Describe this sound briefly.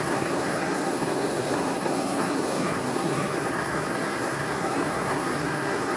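Mori Seiki MV653 CNC vertical machining center milling under flood coolant: a steady rush of coolant spraying over the workpiece, with a few steady tones from the cut and the machine.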